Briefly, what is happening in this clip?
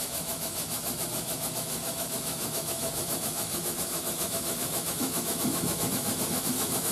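Sentinel vertical-boilered steam shunting locomotive No. 7109 'Joyce' working a goods train, its exhaust beating rapidly and growing louder as it draws near, with goods wagons rolling behind.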